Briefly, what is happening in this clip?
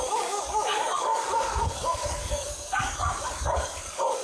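Dogs barking and whining again and again.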